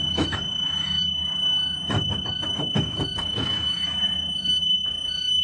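School bus emergency exit door alarm sounding a steady high-pitched buzz, the warning that the rear emergency door is open. Beneath it runs the low hum of the bus engine idling, with a few knocks from the door being handled.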